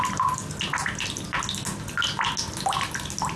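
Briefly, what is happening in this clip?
Water dripping and trickling into a bathtub of standing water.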